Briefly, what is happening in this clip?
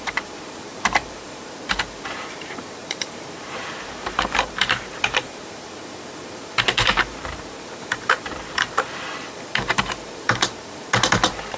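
Typing on a computer keyboard: short bursts of quick keystrokes separated by pauses.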